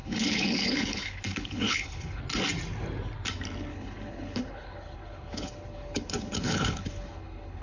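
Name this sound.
toy car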